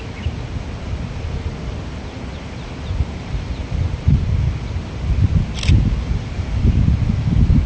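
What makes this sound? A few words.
train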